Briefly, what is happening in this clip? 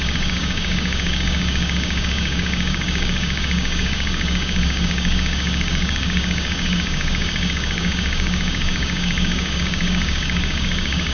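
Aircraft engines droning steadily, heard from inside the cockpit: a constant low hum with a high whine over it.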